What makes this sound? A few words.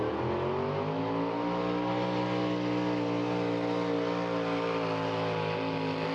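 tractor engine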